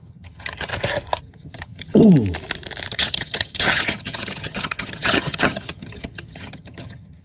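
Foil wrapper of a Topps baseball card pack being torn open and crinkled, a dense crackling rustle for several seconds. A brief sound falling sharply in pitch about one and a half seconds in.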